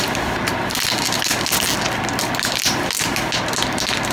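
Candy bar wrapper crinkling and crackling in sharp, irregular bursts as it is twisted and pulled at, without tearing open.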